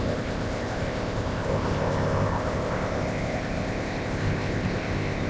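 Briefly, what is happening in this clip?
Steady rush of a fast-flowing river running over rocks, with a low rumble underneath.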